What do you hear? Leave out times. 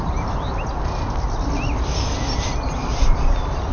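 Low wind rumble and handling noise on a moving microphone, with a few soft footfalls on grass. Small birds chirp intermittently in the background.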